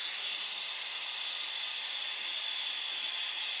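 Brazing torch with an ASCO No. 4 self-mixing tip burning steadily: a continuous hissing rush of flame with a thin, steady high whistle, as it heats a copper pipe.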